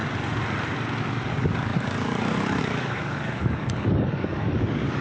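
Motorcycle engine running steadily while riding, with wind rushing over the microphone and road traffic around it.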